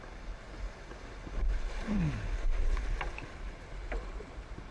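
Whitewater kayak hull knocking twice on rocks in a shallow rapid, about one and a half and two and a half seconds in, with a short falling-pitched scrape between the knocks. Rushing water runs underneath throughout, and there are a few sharp clicks of paddle or splash near the end.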